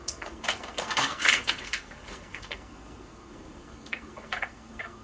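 Plastic pot of double cream being picked up and opened: a quick run of clicks and crackles for about three seconds, then a few faint taps as the cream is poured.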